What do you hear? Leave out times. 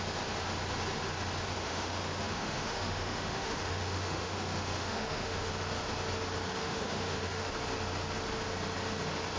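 Sealine SC29 motor cruiser under way at speed: engine running steadily with a constant hum, mixed with rushing water and wind noise, heard from inside at the helm.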